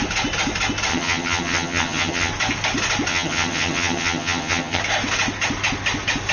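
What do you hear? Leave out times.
Bajaj CT's rebuilt single-cylinder four-stroke engine running with its silencer off, in a fast, even train of firing pulses.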